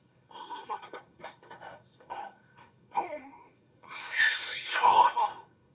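Baby babbling in short high-pitched bursts, then a loud, longer squeal about four seconds in.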